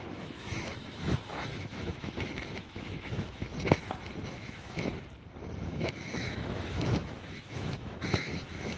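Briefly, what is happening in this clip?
Chalkboard duster rubbing across a chalkboard, a continuous scrubbing scrape with scattered sharp knocks.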